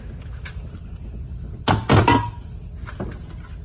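Three quick metal knocks with a short ring about two seconds in, then a fainter tap, as steel transmission parts are handled against the inside of a Ford 4R70W transmission case.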